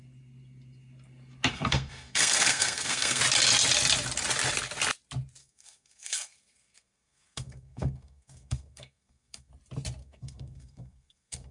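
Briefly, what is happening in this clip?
Kitchen food-prep sounds: a faint low hum.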